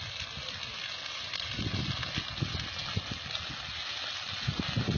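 Grain field fire burning through dry standing wheat with a steady rush and dense crackling, with low buffeting on the microphone.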